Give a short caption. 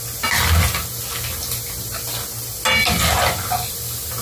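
Ladle knocking and scraping against a frying pan and a wire-mesh strainer as fried tofu cubes are scooped out of oil.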